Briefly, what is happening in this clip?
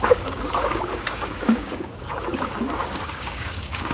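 Water splashing and sloshing as bathers wade and move about in a pool.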